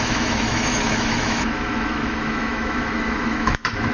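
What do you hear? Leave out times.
Commercial food processor puréeing roasted eggplant over a steady hum of kitchen machinery.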